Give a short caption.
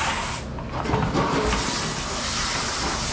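Commercial pre-rinse spray nozzle jetting water onto plastic kitchenware in a steel sink.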